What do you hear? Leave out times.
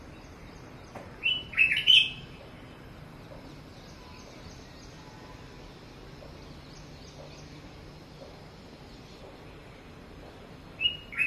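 Red-whiskered bulbul singing.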